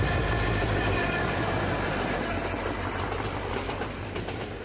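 A passenger train hauled by the T678.0 diesel locomotive running past: a steady low drone with rolling noise, fading out over the last second and a half.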